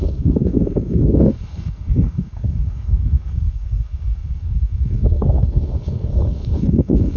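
Wind buffeting a phone's microphone in gusts, a low rumble that eases off in the middle and picks up again near the end.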